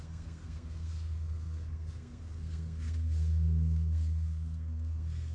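Low engine hum that grows louder, peaks about three and a half seconds in, and then fades again, like a motor passing by.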